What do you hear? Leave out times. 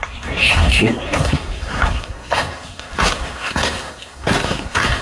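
Footsteps on a rocky trail.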